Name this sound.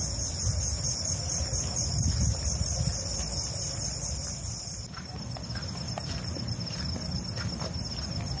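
cricket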